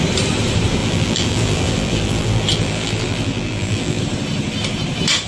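A few light metallic clicks as the kick-starter shaft and its return spring are worked into place in a Yamaha RX135 crankcase with a wrench, with one sharper click near the end. A steady hum runs underneath.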